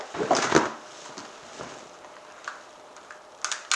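A person in a costume jumping up onto couch cushions: a burst of thumps and fabric rustle about half a second in, then a quick run of sharp clicks and clacks near the end as the costume's props rattle.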